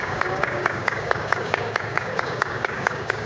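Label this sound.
clapping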